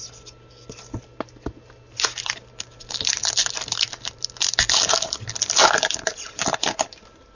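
A foil trading-card pack wrapper being torn open and crinkled by hand, in a run of ripping and crackling that is loudest about four and a half to five and a half seconds in. A few light clicks of cards being handled come before it.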